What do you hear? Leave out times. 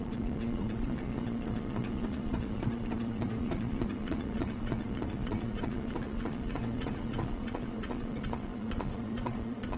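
Dake hand-pumped hydraulic shop press pressing a bearing into a Mazda rotary engine rotor.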